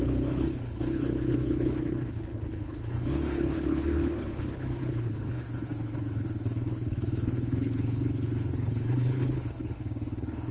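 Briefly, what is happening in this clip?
Motorcycle engine running under way on a dirt trail, close to the microphone.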